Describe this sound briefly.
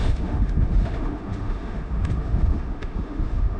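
Wind buffeting the microphone over tyre noise while riding along a dirt and gravel track, with scattered clicks and rattles.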